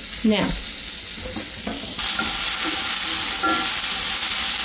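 Fajita vegetables (sliced bell peppers and onions) sizzling in oil in a frying pan while being stirred with a wooden spoon; the sizzle gets louder about two seconds in.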